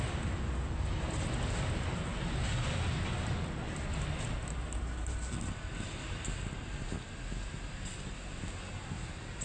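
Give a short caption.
Outdoor ambience dominated by wind rumbling and buffeting on the microphone, with a faint wash of urban traffic.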